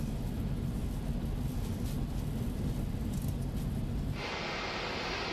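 Airbus A380 on its landing roll with reverse thrust selected: a deep, steady rumble and rattle inside the cockpit. About four seconds in it changes abruptly to the jet's hissing engine noise heard from outside, quieter and without the deep rumble.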